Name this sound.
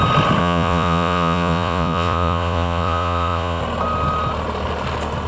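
backup alarm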